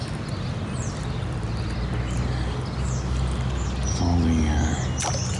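Fishing reel cranked steadily during a spinnerbait retrieve, a low even whir, with faint bird chirps above it. A short voiced hum about three and a half seconds in and a sharp click a second later.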